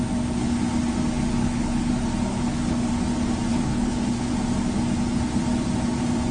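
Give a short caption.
Steady mechanical hum with one strong low tone and fainter higher tones above it, unchanging throughout.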